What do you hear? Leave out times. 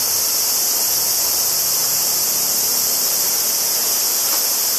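Higurashi cicadas (Tanna japonensis).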